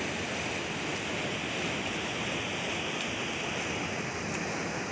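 Fast-flowing canal water rushing and churning steadily around a swimmer, an even noise with no distinct splashes.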